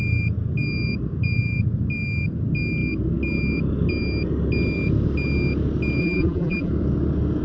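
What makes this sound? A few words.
turn signal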